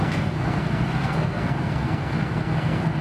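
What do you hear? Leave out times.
A vehicle engine running steadily with a constant low drone.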